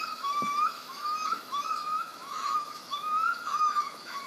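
A puppy crying out over and over in short, high yelps, about one and a half a second, heard faintly through a computer's speakers.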